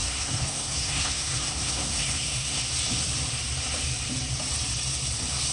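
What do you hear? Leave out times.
Chicken pieces sizzling in hot oil with onions and tomatoes in a stainless steel pan.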